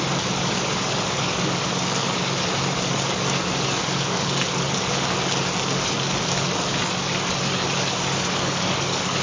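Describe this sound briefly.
Steady recorded rain, an even dense hiss, layered over low steady hum-like tones.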